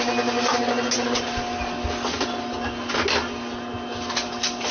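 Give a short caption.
A steady machine hum with scattered light clicks and taps.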